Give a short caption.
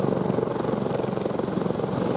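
Eurocopter EC145 twin-turbine helicopter running with its main and tail rotors turning: a loud, steady rotor and engine noise with a thin high turbine whine over it.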